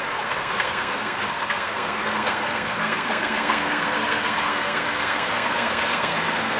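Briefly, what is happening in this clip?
HO scale model train running on the layout track, a steady mechanical hum and rumble that grows slightly louder as the train approaches.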